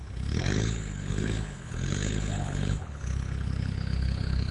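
Land Rover Discovery TD5's five-cylinder turbodiesel revving in two surges under load on rough ground, with a high whine that rises and falls with the revs. About three seconds in it drops back to a steady low-rev run.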